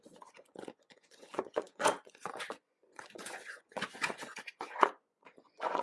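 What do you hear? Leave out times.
A cardboard toy box being opened by hand: flaps pulled and torn open with irregular rustling, scraping and clicks.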